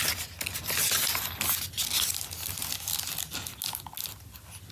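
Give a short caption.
Paper pages of a large picture book being turned and handled.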